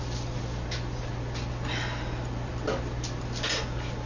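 A few light knocks and rustles of things being handled on a kitchen counter, spread through the second half, over a steady low hum.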